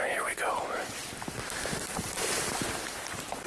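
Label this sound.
footsteps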